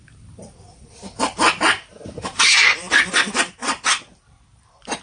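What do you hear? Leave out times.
Young macaque monkeys calling to each other in quick runs of short squeaky calls.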